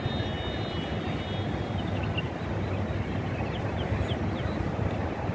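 Outdoor city ambience: a steady low rumble of wind and distant traffic, with a few faint high chirps in the second half.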